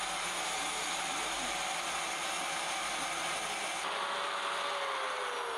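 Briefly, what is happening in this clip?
Handheld angle grinder with a thin cut-off wheel running and cutting through a steel motorcycle brake disc: a steady high motor whine over a grinding hiss.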